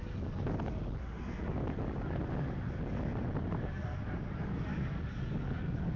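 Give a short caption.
Wind buffeting the microphone: a loud, steady low rumble with street noise beneath it.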